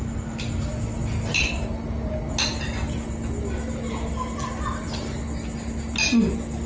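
A metal spoon clinking against a plate a few times while eating, with the loudest clink near the end, over a steady low hum.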